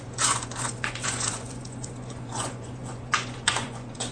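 Close-miked chewing of crispy fried chicken: irregular sharp crunches of the fried breading, over a low steady hum.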